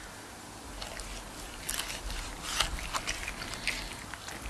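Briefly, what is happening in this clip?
Knife slicing through the crisp, roasted skin and meat of a barbecued bird.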